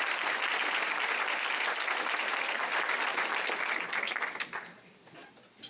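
Audience applauding: dense, steady clapping that dies away about four and a half seconds in, followed by a couple of light knocks near the end.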